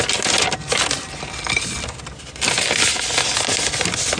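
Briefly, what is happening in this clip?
Paper crinkling and rustling in two stretches as a grilled sandwich is wrapped in a white paper sandwich bag.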